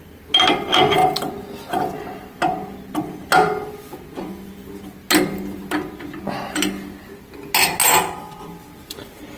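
Irregular metallic clicks and knocks of a chuck key turning in a lathe chuck to loosen its jaws, and of the wooden blank being worked free of the chuck; the loudest two knocks come about seven and a half seconds in.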